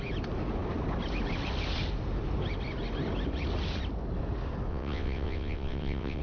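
Conventional fishing reel being cranked in spurts, a rapid ticking from its gears, with two short bursts of hiss between the spurts. Under it is a steady low rumble of wind on the microphone and the boat on open sea.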